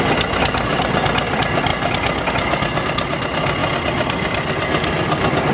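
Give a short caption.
Small narrow-gauge diesel locomotive engines running.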